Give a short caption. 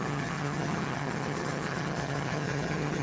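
Doosan Solar130W-V wheeled excavator's diesel engine running steadily under hydraulic load, with sand spilling from the bucket into the steel dump bed and the bucket scraping into the sand pile. A few sharp knocks stand out over the steady engine.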